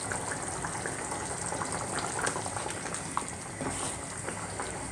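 Thick coconut-paste curry gravy boiling in a pan, bubbling steadily with small pops, while it is stirred with a spoon and spatula.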